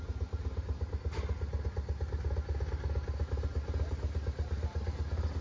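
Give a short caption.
BMW R1100RT's flat-twin boxer engine idling steadily, with a quick, even pulsing beat.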